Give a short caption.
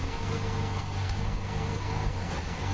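Lamborghini Veneno's 6.5-litre V12 idling steadily, its pitch shifting slightly a few times.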